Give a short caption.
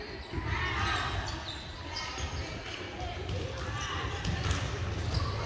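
Volleyballs being hit and bouncing on a hardwood gym floor, with background chatter of players, all echoing in a large gym.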